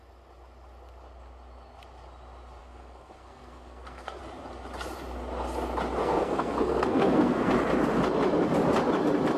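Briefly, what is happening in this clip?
Class S14 diesel multiple unit approaching and passing close at speed.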